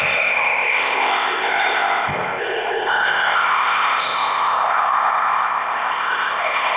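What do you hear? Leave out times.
Many high voices shouting and calling over one another in a large, echoing sports hall during a volleyball rally, with a few sharp ball hits cutting through.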